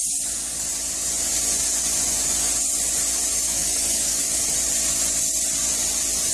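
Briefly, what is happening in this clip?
Compressed-air spray gun hissing steadily as it sprays a top coat of finish onto kitchen cabinets.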